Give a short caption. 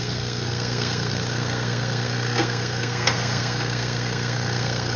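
Homemade froth flotation cell running: its stirrer and air supply give a steady low electric hum.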